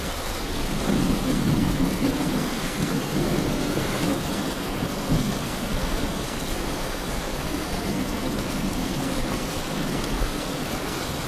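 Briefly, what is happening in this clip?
Heavy rain pouring steadily, with thunder rolling low several times.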